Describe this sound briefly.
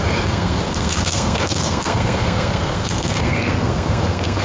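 Aluminium foil tape pulled off its roll, torn and pressed down, heard as several short, crisp rips and crinkles in small groups.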